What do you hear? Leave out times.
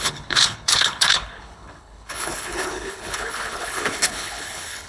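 Clicks, clacks and sliding rubs from the metal rip fence and extension table of an Einhell TE-CC 250 UF jobsite table saw as they are moved and locked by hand. Sharp knocks come singly and in quick clusters.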